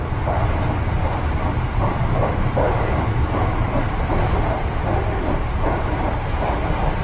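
Marine Liner electric train running at speed, heard from inside the passenger car: a steady low rumble of wheels on rail with an uneven, rattling noise above it.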